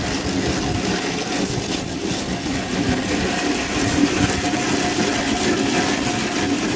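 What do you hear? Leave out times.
Plastic float rubbing over freshly applied Ceresit CT 137 mineral grain-textured plaster, a steady gritty scraping as the final texturing rub is worked across the wall. A steady low hum runs underneath.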